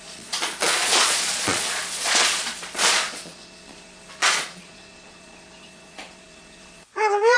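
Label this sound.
howl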